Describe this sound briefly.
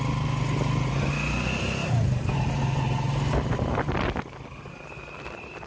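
Motorcycle engine of a tricycle running steadily while riding, heard from the sidecar, with the engine pitch rising and falling now and then.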